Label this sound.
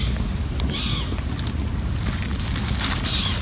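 otter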